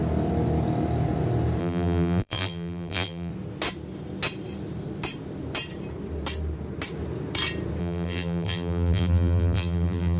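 Hammer blows on a hand chisel cutting the extra edges off an iron meat-cleaver blank on an anvil block: sharp metallic strikes with a bright ring, about two a second, starting about two and a half seconds in. A steady low hum runs underneath.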